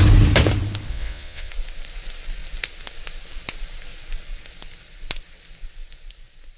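Frying-pan sizzle with scattered sharp crackling pops, fading out gradually. It opens with a whoosh and a low rumble that die away within the first second.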